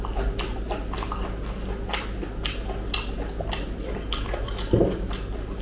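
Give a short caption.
Close-miked eating of ripe jackfruit pods: biting and chewing the soft flesh.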